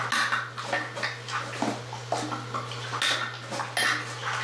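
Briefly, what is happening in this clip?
Dog nosing and licking in a metal bowl.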